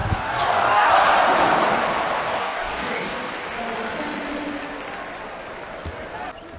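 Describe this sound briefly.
Basketball arena game sound: crowd noise swells and fades several times over a ball bouncing on the hardwood court.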